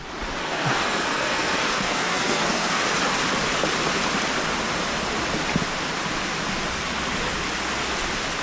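Small mountain stream rushing over rocks, a steady even hiss that sets in abruptly just after the start, with a few faint footfalls on the rocky trail.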